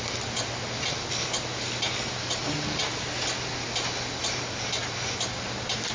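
A clock ticking steadily and faintly, about two ticks a second, over a steady low hum.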